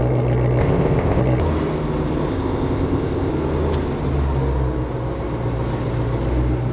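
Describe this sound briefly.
A 2020 Shelby GT500's supercharged V8 running hard with its rear tyres spinning and smoking in a burnout.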